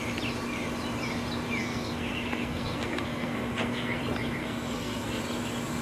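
Outdoor ambience: short bird chirps scattered throughout over a steady low hum, with a few faint clicks.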